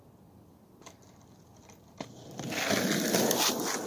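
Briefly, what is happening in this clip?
Skateboard on asphalt.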